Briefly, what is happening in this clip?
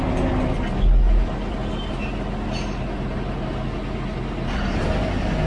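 Ashok Leyland tourist bus's diesel engine running under way, heard from the driver's cab with road noise.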